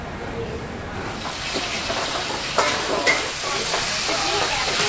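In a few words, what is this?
cooking sizzle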